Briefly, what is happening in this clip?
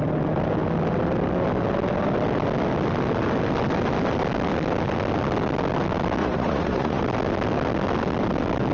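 Heavy wind noise buffeting the microphone of a handlebar-mounted camera on a moving 1991 Suzuki GSX 750 F Katana.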